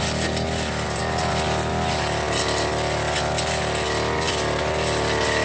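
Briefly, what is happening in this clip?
Backpack brush cutter engine running under load as it cuts grass and weeds, its pitch wavering up and down as the throttle is worked, with many sharp clicks over it.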